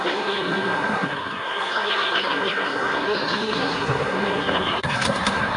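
Outdoor ambience of a distant traffic rumble with small birds chirping and trilling, under a steady thin high tone; a few sharp clicks about five seconds in.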